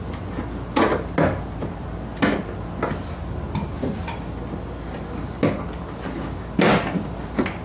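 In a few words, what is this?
clicks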